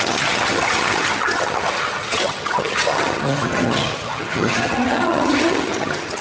Moyeuvre-Grande, France - Asphyxiant gas in the mine
Exploring a district in the underground mine where asphyxiant gas level is high. We have some Drager gas detectors. At 2:50 mn, the first detector is shouting, telling us it's dangerous. There's not enough oxygen (16% oxygen, this is 50% the oxygen you need in a normal level, and very too much carbon dioxide). We are going more far than dangerous, that's why it's shouting hardly during all the recording. In fact, we try to reach some stairs, written on the map, in aim to climb to an upper level. It's not very distant from the tunnel where we are. It would means a better air, because carbon dioxide is heavier than air. Unfortunately, the stairs are too far for us, going there would means to reach a district where oxygen level is 14%. This kind of level causes death within 5 to 10 minuts, no more. It means we encountered a defeat and we can't explore an entiere district where there's an enormous stone crusher (written on the map as a gigantic machine).
Ranguevaux, France, 14 January 2017